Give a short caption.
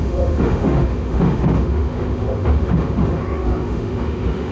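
Running noise inside a Tobu 10000-series-family commuter train.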